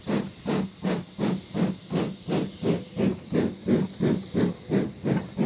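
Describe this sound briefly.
BR Standard Class 2MT 2-6-0 steam locomotive No 78022 pulling away and accelerating toward and past.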